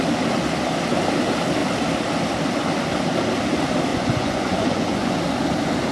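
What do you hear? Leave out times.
Small cascade on a rocky creek: water pouring and splashing over boulders into a pool, a steady, unbroken rush.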